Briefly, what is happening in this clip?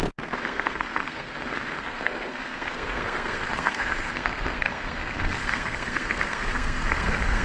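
Mountain bike tyres rolling and crackling over a dirt trail of loose, 'kitty litter' gravel, a continuous gritty crunch full of small ticks.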